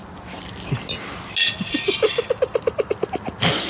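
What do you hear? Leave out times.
Eating noodles with a fork off a plate: scattered clicks and clinks of the fork tapping and scraping on the plate, with mouth sounds of eating.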